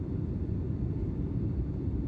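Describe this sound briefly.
Steady, low cabin rumble of a Boeing 757-200 in flight, engine and airflow noise heard from a window seat.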